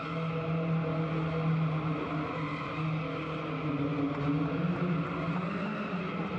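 Smart car with a Suzuki Hayabusa GSX1300R inline-four motorcycle engine held at high, steady revs while spinning tight circles, with continuous tyre squeal.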